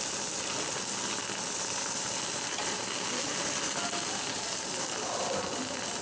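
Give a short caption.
Thick slices of black pork sizzling steadily on a hot cast-iron grill plate.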